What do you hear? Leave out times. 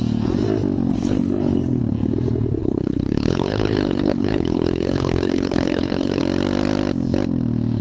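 Motocross dirt bike engine heard from a camera mounted on the moving bike, running loud at speed with its pitch rising and falling over and over as the rider works the throttle and gears.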